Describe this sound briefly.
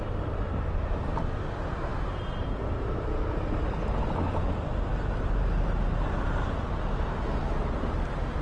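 Motorcycle ride in city traffic: the bike's engine running with steady road and wind noise, a continuous low rumble with no distinct events.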